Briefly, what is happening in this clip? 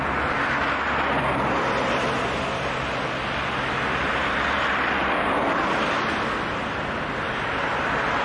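City road traffic: cars passing one after another at about 50 km/h, the tyre and engine noise swelling as each nearer car goes by.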